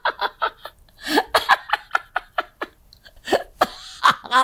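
An older woman laughing in rapid, repeated pulses, in several bouts with short pauses between.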